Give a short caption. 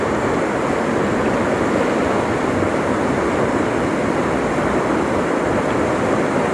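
Mountain stream water rushing steadily over rocks.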